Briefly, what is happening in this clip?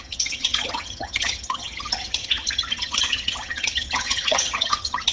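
Tap water running and dripping over a wet honing stone in a sink, with many small irregular ticks and splashes, as a straight razor is stroked across the stone under the running water.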